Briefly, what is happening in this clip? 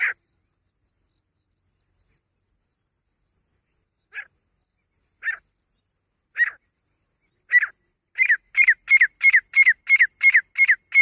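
Female grey francolin calling.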